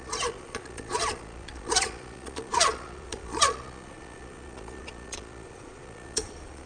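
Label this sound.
file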